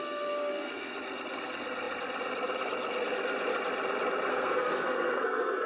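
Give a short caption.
Heljan O gauge model of the Class 53 diesel locomotive running past on garden railway track.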